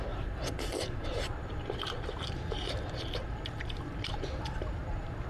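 Fingers tearing meat off a whole cooked sheep's head: a string of small wet clicks and rips, with chewing, the sharpest click about a second in.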